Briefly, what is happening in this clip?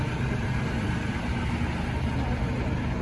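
A vehicle engine idling steadily with a low rumble.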